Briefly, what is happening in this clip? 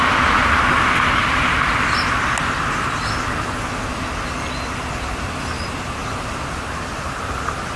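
Road noise of a passing car fading away, leaving a low steady rumble of distant jet engines from an Airbus A380 on its takeoff roll.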